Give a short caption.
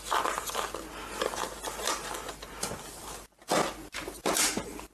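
A roll of paper labels rustling and scraping as it is handled and wound back into a direct-thermal label printer, with light taps along the way.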